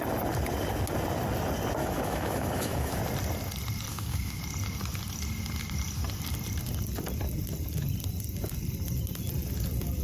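Water boiling hard in a metal camping pot, bubbling, with a spoon clinking against the pot a few times. Then quieter ticks and taps of food cooking in a pan on a gas camp stove, with a cluster of sharp clicks near the end.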